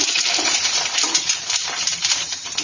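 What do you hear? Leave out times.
Elai vadam, dried rice-flour crisps, deep-frying in hot coconut oil in a kadai.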